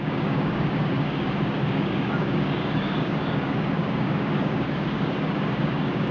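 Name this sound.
background noise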